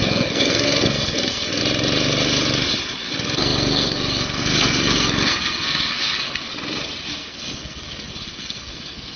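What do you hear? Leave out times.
Small go-kart engine running hard, its pitch rising and falling as the kart is driven fast.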